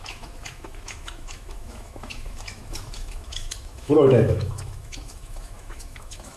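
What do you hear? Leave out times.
Two people eating rice and curry by hand: chewing and lip-smacking mouth sounds with small clicks of fingers and food against steel plates.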